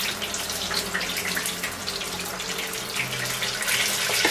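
Hot oil steadily bubbling and crackling in an electric deep fryer (Tefal Oleoclean) while a batch of spring rolls fries, with a faint steady low hum beneath.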